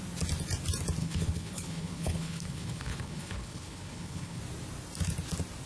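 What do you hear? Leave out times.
Typing on a computer keyboard.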